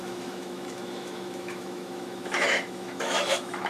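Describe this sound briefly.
A steady electrical hum from a kitchen appliance.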